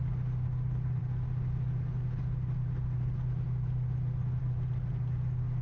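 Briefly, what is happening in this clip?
Cadillac CTS-V V8 drone from inside the cabin, cruising at highway speed with light throttle.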